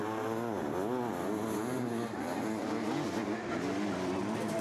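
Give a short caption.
Sidecar motocross outfit engines racing at full throttle, the pitch rising and falling over and over as the riders open and shut the throttle and change gear.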